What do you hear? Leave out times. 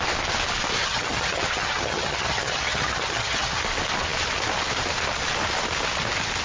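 Steady rain falling on a tent, a dense, even spray of small drop hits on the fabric.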